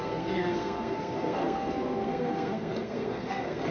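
Restaurant dining-room chatter: many overlapping voices at once. A steady high hum runs through the first three seconds.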